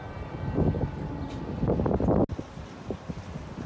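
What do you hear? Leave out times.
Church bells ringing faintly, announcing mass.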